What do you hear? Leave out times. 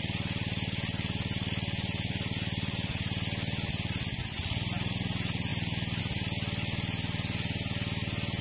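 Engine-driven water pump running steadily with a constant hiss of rushing water, pumping the pond down.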